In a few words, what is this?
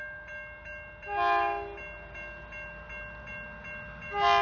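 train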